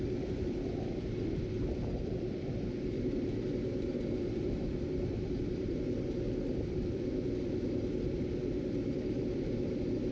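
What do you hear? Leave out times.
Bizon ZO-58 Rekord combine harvester running steadily: a deep, even engine rumble with a steady whine.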